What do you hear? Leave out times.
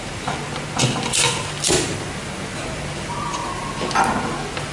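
Irregular light clicks and taps of a plastic wall switch and its wires being handled as the wires are fitted to the switch, over a faint steady low hum.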